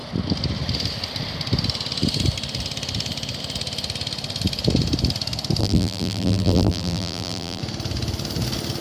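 Small go-kart engine running as the kart drives across the grass, with several short louder low bursts, most of them about halfway through.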